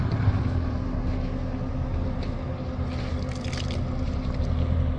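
A motor running steadily with a low hum, with a few brief rustles or scrapes over it.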